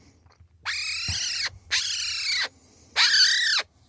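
Fledgling Eurasian magpie giving three harsh screeches about a second apart, starting about a second in, with a fourth starting at the end. It is a defensive warning call at a hand being moved towards it, louder the closer the hand comes.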